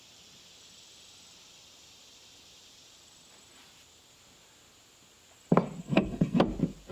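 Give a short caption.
Hammer driving nails into a wooden board on board siding.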